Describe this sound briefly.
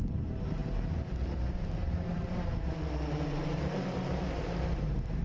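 Drone's electric motors and propellers buzzing as heard by its onboard camera, over a heavy rumble of wind on the microphone.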